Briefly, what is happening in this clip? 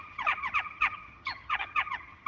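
A flock of western jackdaws calling.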